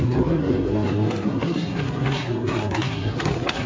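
Lowrider cars hopping on hydraulic suspension: repeated short metallic clanks and rattles over the steady low rumble of engines.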